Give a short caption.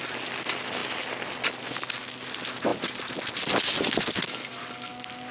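Small fire of dry grass tinder and twigs crackling, with the rustle and snap of dry twigs and leaves being laid on as kindling.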